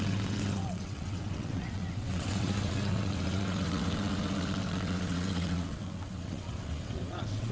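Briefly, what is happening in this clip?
Big-block V8 of a lifted Chevy truck running under load against a tow rope, revving hard in several long surges and dropping back in between.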